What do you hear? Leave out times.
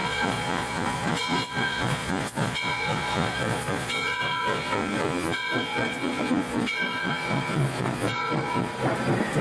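Passenger cars of a steam excursion train rolling past with a rumbling clickety-clack and a steady low drone.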